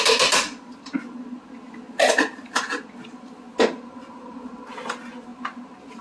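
Chopped red bell pepper pieces tipped from a small plastic container into a plastic blender jar, a quick run of clicks and taps, followed by three separate knocks spread over the next few seconds.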